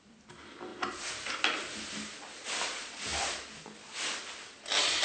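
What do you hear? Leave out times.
A few short swishing sounds.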